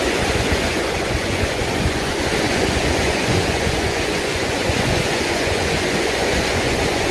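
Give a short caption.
A waterfall about 50 m high pouring into its plunge pool: a steady rush of falling water.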